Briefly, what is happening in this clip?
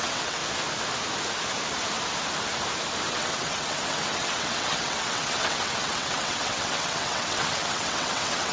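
Heavy hail mixed with rain pelting an asphalt road, making a dense, steady hiss that holds at the same level throughout.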